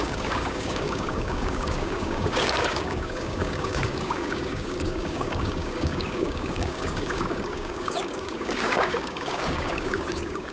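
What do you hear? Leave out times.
Small waves lapping and sloshing against a kayak's hull on calm sea, with three brief louder swishes of water.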